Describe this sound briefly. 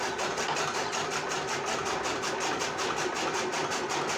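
Electric-motor toka (chaff cutter) switched on and running steadily, its flywheel and blades spinning with a fast, even chatter as green fodder is fed in and chopped. It is a test run of the machine just fitted with new main bearings, which had worn loose and made it cut the fodder poorly.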